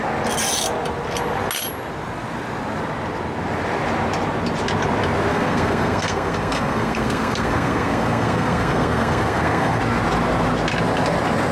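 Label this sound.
ratchet wrench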